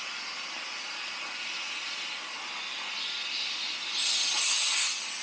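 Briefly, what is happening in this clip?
Thermal Dynamics/ESAB Cutmaster 40 plasma cutter torch cutting steel along a straight edge.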